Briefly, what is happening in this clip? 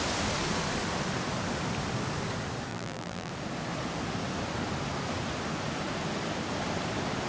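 Fast mountain stream rushing and splashing over rocks.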